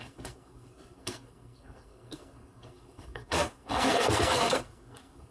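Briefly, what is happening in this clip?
Sewing machine presser foot being swapped from zipper foot to walking foot: scattered light clicks and knocks of small metal parts.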